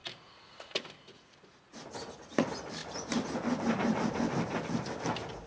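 Scratchy rubbing on the foam face of an insulated concrete form as lines are marked on it, starting about two seconds in and fading near the end, after a couple of light clicks.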